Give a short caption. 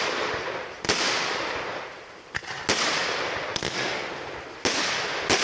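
Aerial fireworks going off in quick succession: a near-continuous run of sharp bangs from launches and bursting shells.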